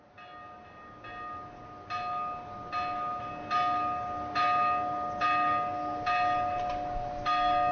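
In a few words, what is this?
church bell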